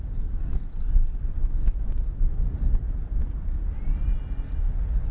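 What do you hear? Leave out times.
Wind buffeting the microphone of a camera carried on a moving bicycle: a loud, steady low rumble.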